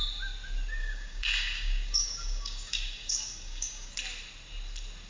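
Basketball shoes squeaking on a hardwood gym court during play: many short, high squeaks, some holding pitch and some sliding, with a few sharp thuds on the floor, the loudest about one and a half seconds in.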